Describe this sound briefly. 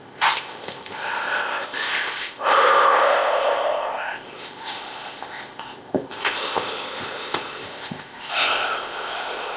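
Soft rustling of hair and clothing and breathy sounds from a woman getting dressed.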